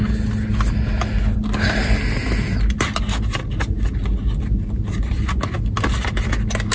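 Hands handling and opening a small cardboard smartwatch box: light rubbing and sliding of the cardboard with scattered small clicks and taps, a sharper click near the end, over a steady low hum.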